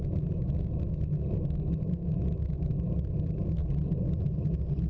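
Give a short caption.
Steady low rumble from a bicycle-mounted camera while riding slowly uphill: tyre-on-road vibration and wind on the microphone.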